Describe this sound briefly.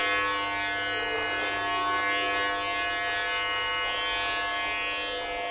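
Steady electrical buzzing drone made of several held tones at once, from an installation of wired lamps and household objects.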